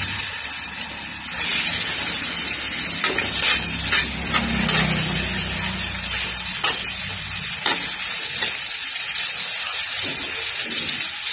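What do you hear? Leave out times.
Food frying in hot oil in a metal wok.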